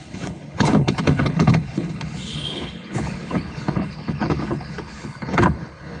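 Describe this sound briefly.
Irregular clicks, knocks and rattles of hand tools and car dashboard parts being handled during work on a car interior, with two brief high squeaks.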